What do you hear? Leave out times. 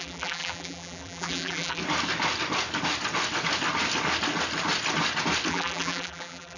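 Biodiesel and wash water sloshing in a plastic soda bottle that is being shaken hard by hand, a rapid rhythmic churning. It comes in two bouts.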